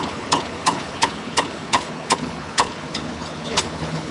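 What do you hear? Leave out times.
Meat cleaver chopping cooked meat and chicken feet on a thick round wooden chopping block.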